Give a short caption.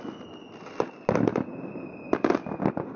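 Fireworks launching and bursting.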